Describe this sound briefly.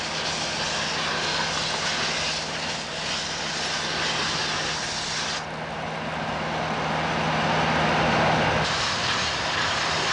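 Trailer-mounted vacuum excavator running: a steady loud rush of air and machinery with a constant low hum.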